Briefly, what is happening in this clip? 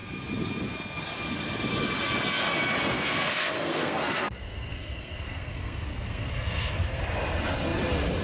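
Twin-engine jet airliners at takeoff thrust: a steady engine whine over a rumble builds as the first jet lifts off and climbs.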